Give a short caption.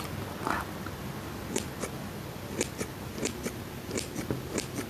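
Hairdressing scissors snipping close to the microphone while trimming a fringe.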